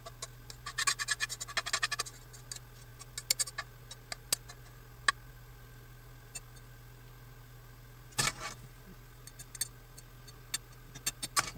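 Metal tongs clicking and scraping against a frying pan and a ceramic plate as linguine is lifted and served. There are scattered sharp clicks, with a quick run of them about a second in, over a steady low hum.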